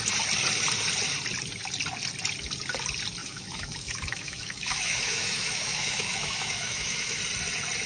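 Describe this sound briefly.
Kitchen tap running into a plastic bowl of water while vegetables are rubbed and rinsed by hand, with splashing.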